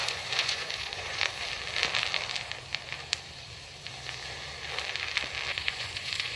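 Homemade black powder mixed with sugar and aluminium burning: a faint hissing crackle with scattered sharp pops, dying down around the middle and picking up again near the end.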